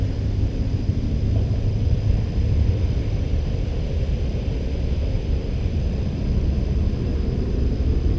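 Steady low rumble with a light hiss over it and a faint, steady high tone.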